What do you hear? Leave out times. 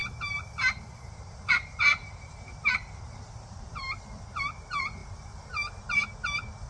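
A home-built kee kee pot turkey call, played with a rhododendron striker, running a fall kee-kee run.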